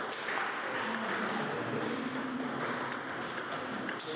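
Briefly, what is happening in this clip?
Celluloid-type table tennis balls clicking in quick succession off bats and table tops in rallies. Under the clicks is a steady murmur of indistinct voices in a large hall.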